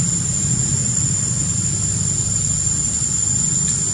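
Forest insects droning: one steady high-pitched whine that does not change, over a low steady rumble.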